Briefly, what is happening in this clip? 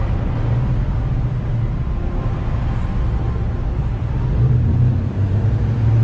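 A car driving on city roads.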